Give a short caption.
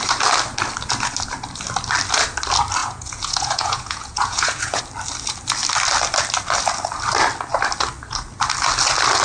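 Plastic bubble mailer crinkling and rustling in scattered sharp crackles as hands pull and pick at its sealed top to tear it open.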